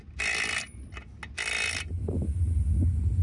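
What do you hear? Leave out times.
A series of short, loud, noisy bursts at uneven spacing.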